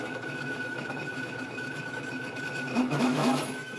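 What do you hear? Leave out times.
Drill press running a boring head with a carbide-tipped boring bar, cutting a metal hinge bore with a steady whine and a little chatter, from flex in the drill press table and quill.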